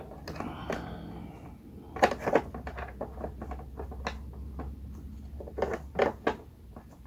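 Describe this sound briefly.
Scattered clicks and knocks of vacuum-cleaner parts being handled and fitted, as the height-adjuster wheels of a Dirt Devil Dynamite Plus upright are worked into place.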